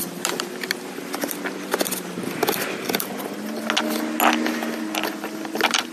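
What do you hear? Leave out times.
Kitchen knife cutting a peeled potato on a wooden cutting board.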